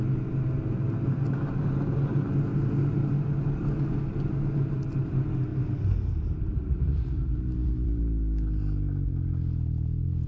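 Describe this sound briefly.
Snowmobile engine running steadily at trail speed.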